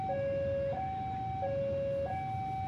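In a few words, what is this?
level crossing alarm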